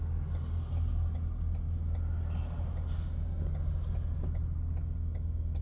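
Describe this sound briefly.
Semi-truck's diesel engine running low and steady as the truck creeps along at slow speed.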